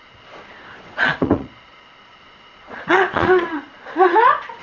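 Baby laughing in two bursts, about three and four seconds in, high-pitched and bending up and down.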